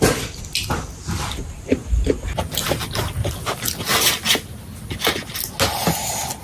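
Close-up eating sounds: faint chewing and crunching of pizza being bitten into, with small clicks as slices are handled on the plate. There is a sharper click about five and a half seconds in.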